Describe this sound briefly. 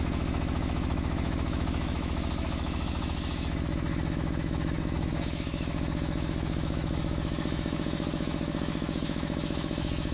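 Engine-driven circular sawmill running steadily, its large blade sawing a coconut log.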